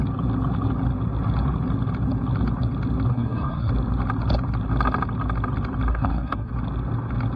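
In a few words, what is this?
airplane engine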